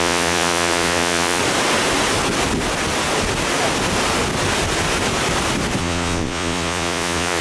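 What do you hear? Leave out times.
Steady rush of fast, turbulent creek water pouring through rapids below a dam. The creek is running high and strong after rain.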